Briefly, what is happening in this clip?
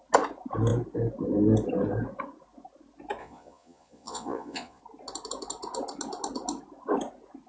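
Computer mouse button clicks and keyboard key taps: a scattering of short, sharp clicks at irregular intervals.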